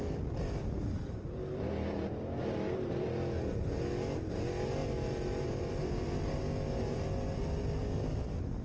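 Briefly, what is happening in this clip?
Crate Late Model dirt race car's V8 engine heard from inside the cockpit at racing speed.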